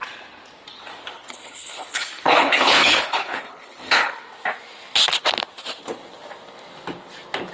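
An interior door being opened and shut, with a brief high squeak, a rush of noise about two seconds in, and sharp latch clicks about five seconds in, followed by a few lighter knocks.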